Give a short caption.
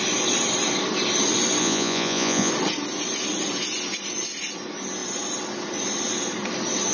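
Kenmaster 12V mini portable air compressor running steadily while it pumps up a car tyre through a hose on the valve.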